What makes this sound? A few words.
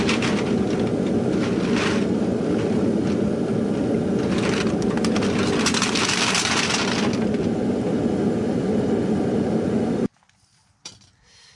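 propane burner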